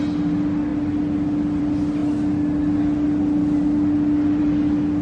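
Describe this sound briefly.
Plywood-mill machinery running steadily.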